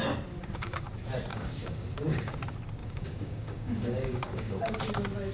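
Typing on a computer keyboard: clusters of quick key clicks near the start, around one and a half seconds in, and again near the end.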